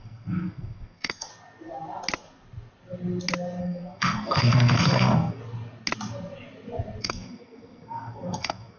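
Computer mouse clicks, seven single sharp clicks spaced about a second apart, with a short burst of rapid keyboard typing a little past the middle.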